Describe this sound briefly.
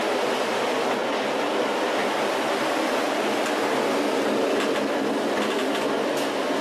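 Gateway Arch tram capsule in motion, heard from inside the capsule.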